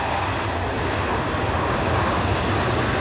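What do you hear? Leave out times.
Jet engine noise of a Boeing 787-8 airliner on its runway roll, from its Rolls-Royce Trent 1000 turbofans.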